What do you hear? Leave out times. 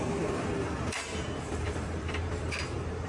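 Short pieces of steel tube clinking against a galvanized steel door frame as they are set in place: three sharp clicks.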